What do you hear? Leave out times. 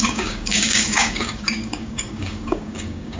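Close-miked chewing of linguine in tomato sauce and of sauce-dipped crusty baguette: irregular wet mouth sounds with sharp crackling crunches.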